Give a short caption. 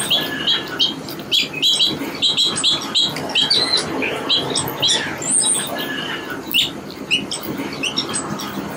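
Small songbirds chirping.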